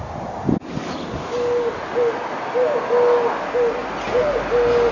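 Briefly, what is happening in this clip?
A pigeon cooing.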